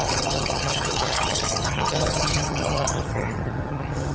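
Cold water poured from a pot into a pan of lentils and chopped vegetables, splashing steadily into the stew; the pour tails off about three seconds in.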